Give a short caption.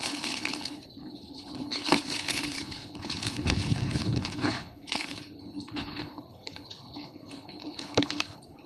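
Dry, packed brown dirt lumps being squeezed and crumbled by hand: irregular gritty crunching with a few sharp cracks as clumps break, and the grains pattering back into a plastic tub.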